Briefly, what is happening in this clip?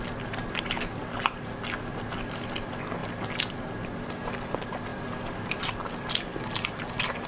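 Close-miked biting and chewing of glazed roasted meat: a steady run of wet, crackly mouth clicks and smacks over a faint steady hum.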